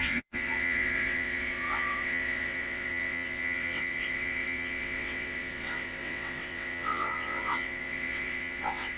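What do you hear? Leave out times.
A steady droning hum made of several held tones, one of them a high whine, with a few faint clicks.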